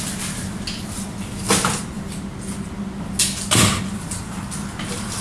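Leaves and stems being handled while arranging foliage: a brief rustle at the start, then a few sharp clicks and taps, the loudest a knock just after three and a half seconds in.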